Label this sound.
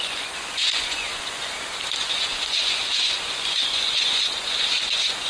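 leaf litter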